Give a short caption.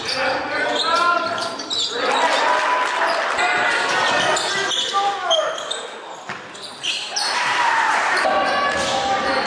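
Live game sound of high school basketball on an indoor court: the ball bouncing on the hardwood floor and players' and coaches' voices calling out.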